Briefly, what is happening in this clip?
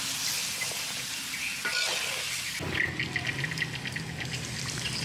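Frog curry sizzling and frying in a metal wok over a wood fire, a steady hiss broken by a few sharp scrapes and knocks of a metal spatula on the pan.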